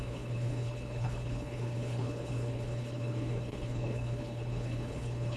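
Steady low hum, with a few thin, fainter higher tones held over it.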